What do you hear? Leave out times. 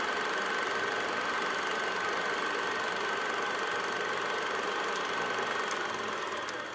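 Film projector running steadily.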